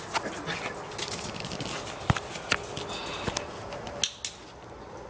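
Handling noise: a series of sharp clicks and taps against a plastic tub with light rustling of dry leaves.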